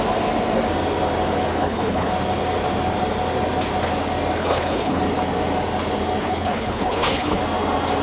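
Steady workshop machinery hum, with a deeper hum joining about half a second in. A few sharp clicks are heard over it, from hand-tool work on an aluminium wing rib.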